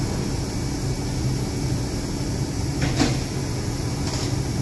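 Metal tool parts knocking and clinking as they are handled and fitted on a steel workbench. There is one sharper knock about halfway through and a lighter tick about a second later, over a steady low machine hum.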